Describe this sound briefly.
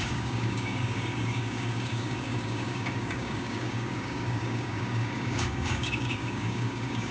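CNC lathe deep-drilling titanium bar with a long twist drill under flood coolant.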